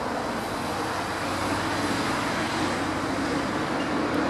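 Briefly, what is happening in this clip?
Road traffic noise.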